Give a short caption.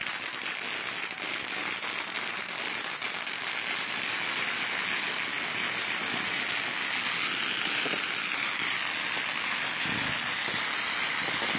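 Consumer fireworks going off close by: a dense, continuous crackle of firecrackers and spark-throwing fountains.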